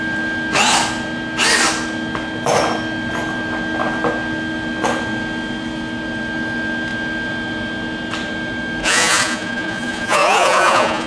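Electric drill run in about five short bursts, cutting into the steel of an MGB door, with a pause of several seconds between the third and fourth burst; the last burst is the longest.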